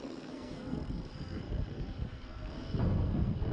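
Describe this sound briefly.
Wind rushing over the microphone and tyre noise as a mountain bike rolls downhill on asphalt.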